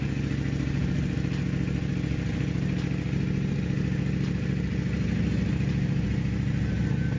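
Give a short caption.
Ducati Panigale V4 motorcycle's V4 engine being started on the button: a short burst of cranking.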